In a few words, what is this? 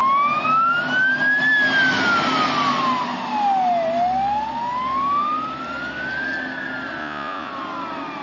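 fire engine siren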